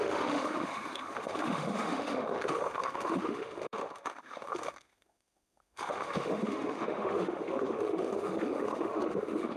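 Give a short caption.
Muffled rushing and gurgling of sea water recorded with the camera held underwater, steady throughout.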